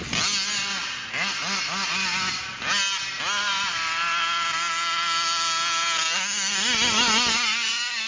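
Two-stroke petrol engine of a large-scale RC car revving up and down in quick throttle blips. It is then held at a steady high rev for about two seconds, then wavers on and off the throttle before dropping away near the end.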